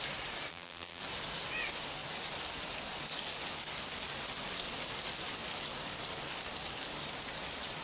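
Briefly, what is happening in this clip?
Garden sprinkler spraying water, a steady high hiss with fine pattering of spray landing on ice-coated branches and snow.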